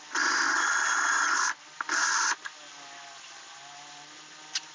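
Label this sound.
power tool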